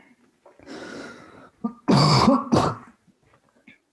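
A person clears their throat: a faint breath, then a loud throaty cough about two seconds in, followed at once by a shorter second burst.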